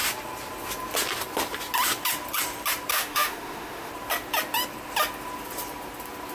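Terrier puppies giving short, high squeaks in quick runs, about three a second at the busiest, with quiet stretches between the runs.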